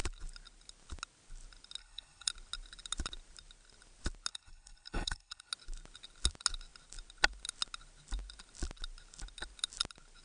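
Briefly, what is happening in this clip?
Underwater camera and fishing rig hanging deep on the line, knocking and clicking.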